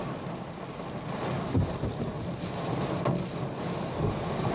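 Heavy thunderstorm rain and hail pouring down steadily, with a loud, sudden low crack of close thunder just under two seconds in and a sharp tick a little past three seconds.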